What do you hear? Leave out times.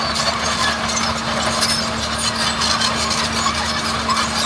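Komatsu D31A crawler bulldozer's diesel engine running steadily under load, with track clatter as it pushes soil.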